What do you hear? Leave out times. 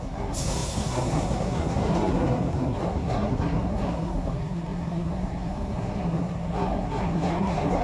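Heavy cab-over diesel truck engine idling steadily.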